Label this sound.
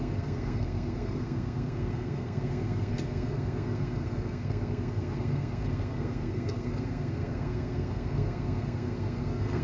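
machinery hum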